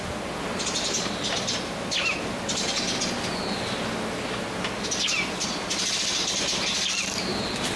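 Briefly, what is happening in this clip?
Sparrows chirping now and then, short falling chirps, four or so.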